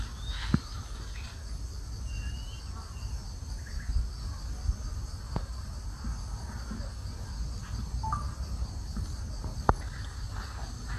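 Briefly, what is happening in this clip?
Tropical forest ambience: a steady high insect drone with scattered bird chirps and short calls, and a few sharp clicks.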